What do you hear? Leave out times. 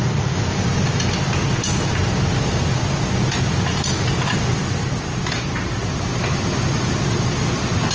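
Wrenches clinking against the steel bolts and nuts of a pipe flange as they are tightened: irregular short metallic clinks over a steady low hum.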